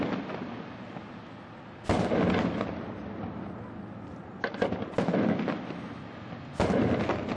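Aerial firework shells bursting one after another: a sharp report at the start, another a little over one and a half seconds in, a quick cluster of cracks around five seconds, and two more near the end. Each report is followed by smaller cracks and a fading rumble.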